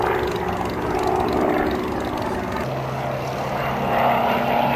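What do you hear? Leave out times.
Vintage single-engine propeller fighter flying a display overhead, its piston engine droning steadily.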